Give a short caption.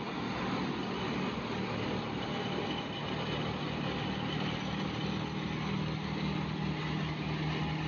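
Tractor engine running steadily while pulling a combined straw mower and round baler, which adds its own machinery drone.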